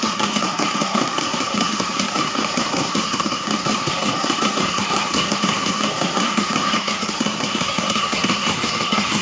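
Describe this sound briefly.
Saito FA-120R3 three-cylinder four-stroke glow radial engine turning a propeller, idling with a distinct pulsing beat.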